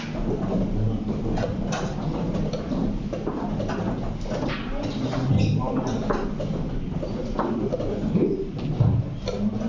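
Chess tournament hall: irregular clicks of wooden chess pieces being set down and chess clock buttons being pressed at several boards, over a low murmur of voices.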